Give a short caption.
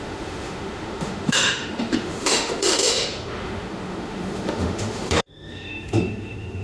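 Dishes clinking and knocking as glass bowls, plates and a clay pot are set down one by one into a stainless steel pull-out kitchen drawer basket, a dozen or so separate knocks.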